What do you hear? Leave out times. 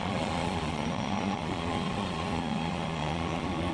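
Diesel refuse truck engine running steadily, its hum holding several steady tones.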